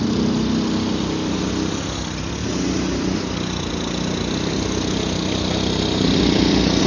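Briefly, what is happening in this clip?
Small single-cylinder four-stroke engines of two Honda ATC three-wheelers, an ATC110 and an ATC70, running as they are ridden around.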